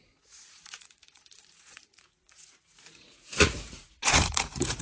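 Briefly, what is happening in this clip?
Cardboard box and clear plastic bags being handled while unpacking: irregular bursts of crinkling plastic and cardboard rubbing and scraping, broken by quiet pauses, with a few sharp knocks from parts and box flaps.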